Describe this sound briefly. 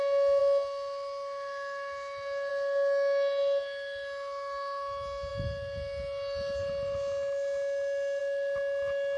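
Whelen Vortex R4 rotating outdoor warning siren sounding a steady tornado-alert tone, swelling and fading as the horn turns.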